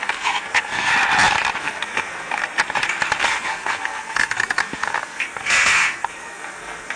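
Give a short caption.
Toy train rattling and clicking along its track in irregular bursts, with a steady hiss between them.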